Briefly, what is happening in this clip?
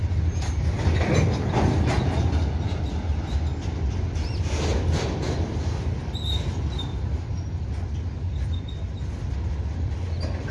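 Freight train of covered goods wagons rolling past on the track: a steady low rumble of wheels on rail.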